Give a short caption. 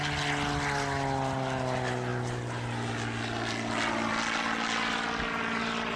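Aerobatic propeller plane's piston engine and propeller droning through a manoeuvre.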